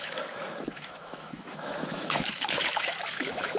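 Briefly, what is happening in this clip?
A small hooked spotted bass splashing and thrashing at the surface by the shoreline as it is reeled in.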